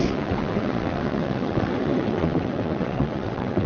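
Steady wind noise on an action-camera microphone fitted with a furry windshield, with faint scuffs of footsteps along a grassy path.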